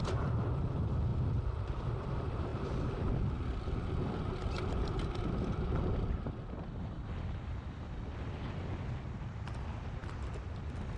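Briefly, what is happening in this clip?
Wind rushing and buffeting over a bike-mounted action camera's microphone while descending a mountain road at speed.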